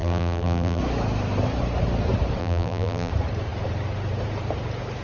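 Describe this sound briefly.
Motorcycle engine running as the bike is ridden along a rough trail.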